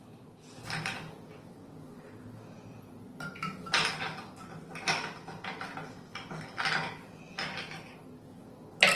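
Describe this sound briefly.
Ice cubes clinking and knocking as they are picked out of a glass bowl and dropped into a tall glass of iced coffee. The clinks come in several uneven clusters.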